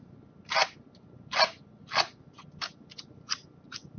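Handheld paper edge distresser scraping along the edge of a sheet of paper in short strokes, about two a second, roughing up and fraying the paper's edge for a distressed look.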